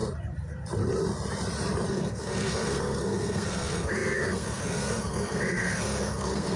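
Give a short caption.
Water buffalo being milked by hand: faint milk squirts hissing into a steel bucket.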